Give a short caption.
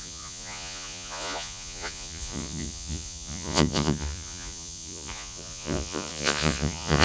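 Water splashing and sloshing beside a fishing kayak, with irregular knocks and rattles from the hull and gear, as a hooked bass is reeled in and netted.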